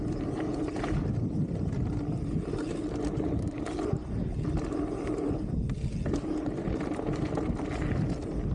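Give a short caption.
Mountain bike descending a dirt singletrack at speed: tyres rolling over packed dirt and wind rushing over the camera microphone, with frequent short knocks and rattles from bumps.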